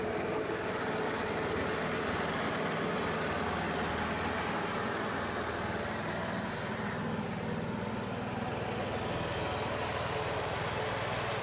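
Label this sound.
riding mower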